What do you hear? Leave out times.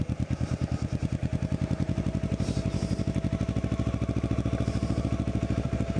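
Kawasaki Ninja 650R's parallel-twin engine running at low revs with a steady, even pulsing beat as the bike rolls slowly.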